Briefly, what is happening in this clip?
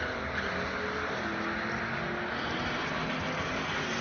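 A 2018 Mustang GT's 5.0 Coyote V8 and a 2018 Ford F-150 Raptor's twin-turbo V6 idling with a deep rumble at the drag strip start line.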